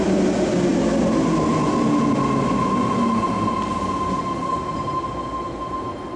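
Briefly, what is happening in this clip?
A 9-car BART train pulls into the station and brakes to a stop: a rising rush of wheels on rail with several whines that fall in pitch as it slows.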